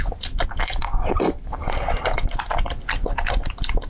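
A person chewing and biting food close to the microphone, a dense run of quick, crisp crunches and wet mouth clicks.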